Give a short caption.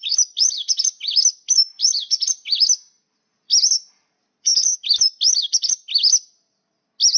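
Mongolian lark singing.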